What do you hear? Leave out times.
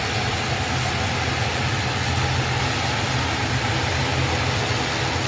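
ATR 72's twin turboprop engines running at taxi power.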